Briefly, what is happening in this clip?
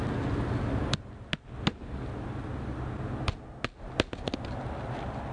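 Hammer driving roofing nails into asphalt shingles: about ten sharp strikes, spaced unevenly.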